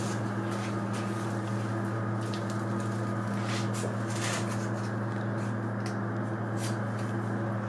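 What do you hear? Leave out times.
Butcher's knife cutting and scraping through a deer carcass's spine joint and meat, in scattered short scrapes and clicks.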